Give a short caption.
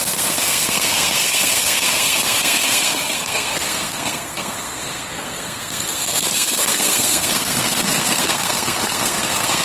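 Weco Quattro four-stage ground fountain firework spraying sparks with a steady hiss and crackle.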